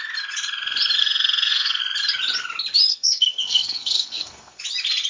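Male American Singer canary singing in roller canary style with his beak closed: a long rolling trill of about three seconds, then a few short notes, and another roll near the end.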